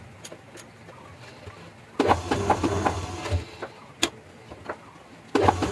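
Wood lathe switched on briefly twice, spinning a large rough jackfruit log between centres with a motor hum and rapid clattering: once about one and a half seconds in for a little over a second, and again near the end. Faint ticks and a single knock come between the two runs.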